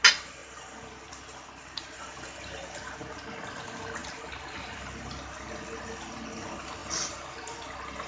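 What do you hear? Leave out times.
Perforated metal ladle stirring thick chicken gravy in a metal kadai, knocking and scraping against the pan in a dozen or so sharp clinks, one ringing out briefly.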